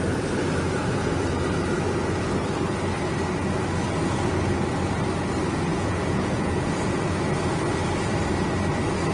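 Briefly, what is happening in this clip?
Helicopter engine and rotor running, heard from inside the cabin with the door open: a steady, loud, dense noise with a faint high whine.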